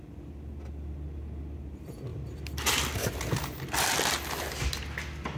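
Rustling and crinkling of packaging being handled, in two bursts about a second apart, over a low steady hum.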